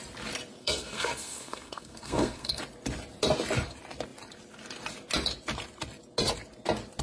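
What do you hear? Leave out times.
Chopsticks stirring crab pieces in a steel wok: irregular clinks, knocks and scrapes against the pan over the sizzle of sauce cooking.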